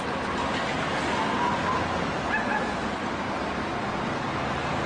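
Race-convoy team cars driving past, their engines and tyres making a steady road noise, with a few short high calls over it.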